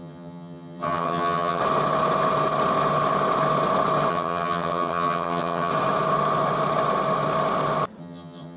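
Milling machine spindle running with a twist drill cutting into an aluminum bar: a steady mechanical hum with a fixed whine. It starts abruptly about a second in and stops abruptly about a second and a half before the end.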